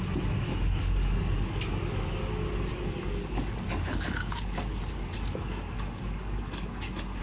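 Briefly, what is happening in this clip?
Steady low background rumble.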